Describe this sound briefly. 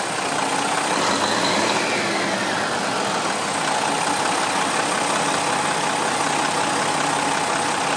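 13-litre-class turbocharged inline-six diesel of a Japanese highway coach idling steadily, heard at its open rear engine bay.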